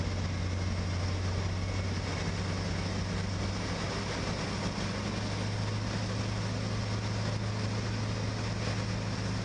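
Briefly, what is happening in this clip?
Asphalt milling machine cutting the road and loading a dump truck: a steady, deep diesel engine drone under a constant rushing, grinding noise from the cutting drum and conveyor.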